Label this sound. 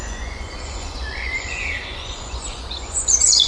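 bird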